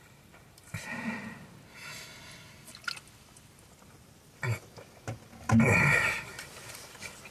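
A man chewing and swallowing a mouthful of burger, with a short voiced grunt about a second in and a louder, longer throaty voiced sound from behind closed lips near six seconds.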